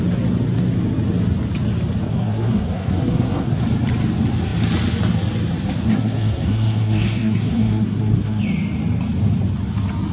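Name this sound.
engine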